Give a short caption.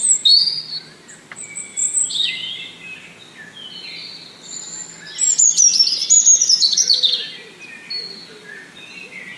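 Birds chirping and singing in short, high calls and trills, several different calls overlapping, coming in clusters with brief quieter gaps between them.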